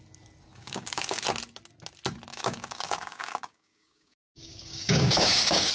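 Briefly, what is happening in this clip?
A car tyre rolling over bundles of plastic drinking straws, which crack and snap under the weight in bursts.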